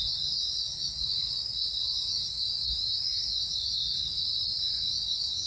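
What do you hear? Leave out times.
Dense insect chorus: a steady, high, finely pulsing buzz.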